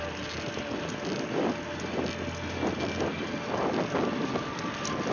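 Wind buffeting the microphone and road noise from a recumbent trike rolling along a paved road, swelling and fading unevenly. Near the end a Ford Mustang convertible passes close alongside, its tyre and engine noise rising.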